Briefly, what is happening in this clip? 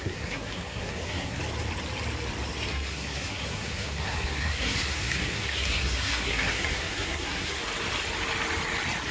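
Wind gusting across the microphone with a low rumble over a steady rush of heavy rain.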